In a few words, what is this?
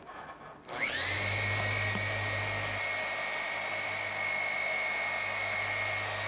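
orbital polisher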